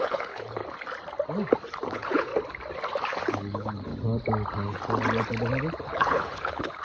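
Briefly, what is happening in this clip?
Water splashing and sloshing as someone wades and moves through shallow water, in short irregular splashes.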